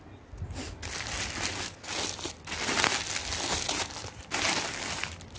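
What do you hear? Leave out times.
Clear plastic packaging crinkling and rustling as it is handled and unwrapped, irregular throughout.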